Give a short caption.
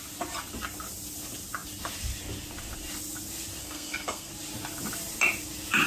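Metal meat mallet striking mud crab claws and shells on a wooden cutting board, cracking them open.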